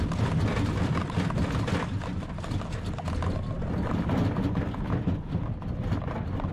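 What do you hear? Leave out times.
Kuba GL 1800 MAX tricycle riding along a bumpy dirt track: its drive running under heavy wind noise on the microphone, with knocks and rattles from the rough ground.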